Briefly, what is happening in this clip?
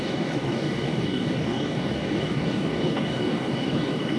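Steady roar of an airliner's turbofan engine and airflow heard inside the cabin from a window seat beside the engine, climbing after takeoff, with a thin steady whine above the rumble.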